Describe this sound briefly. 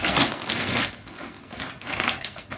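Plastic wrapping crinkling in a run of short rustles as a shrink-wrapped bundle of tent poles is pulled out of its cardboard box and laid down.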